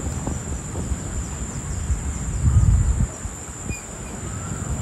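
Evening outdoor ambience: a steady high-pitched drone of crickets over a low rumble that swells briefly about halfway through, with a few faint chirps.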